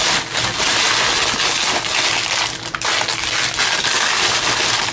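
Clear plastic packaging bags crinkling and rustling as bagged craft supplies are handled and moved aside, in irregular bursts with brief pauses.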